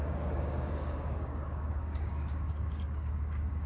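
A tabby cat chewing and licking up dry food off a wooden deck, over a steady low hum.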